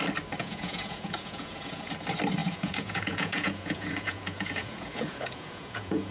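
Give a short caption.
A scouring pad scrubbing the rusty, fluted steel canister of a WWII German gas mask, in bouts of rubbing with short pauses between them. A few sharp knocks come from the metal can being handled.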